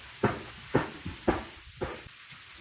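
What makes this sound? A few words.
hammer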